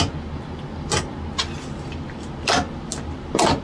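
Orange slime being folded and pressed by hand, giving sharp clicking pops of trapped air, about five in four seconds, the loudest two in the second half.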